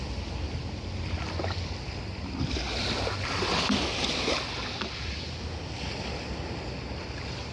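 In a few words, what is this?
sea waves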